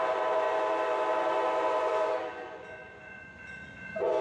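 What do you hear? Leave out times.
Multi-chime air horn of an Amtrak P42DC passenger locomotive sounding a chord in repeated blasts as the train approaches. It ends with the grade-crossing signal of long, long, short, long blasts, with a bell ringing faintly underneath.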